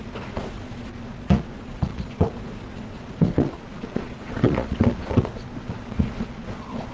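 Irregular knocks, thumps and scuffs as a cat paws at a dangled rope-ball toy from under a cardboard box, its paws and the toy striking the cardboard and rug, busiest in the middle stretch.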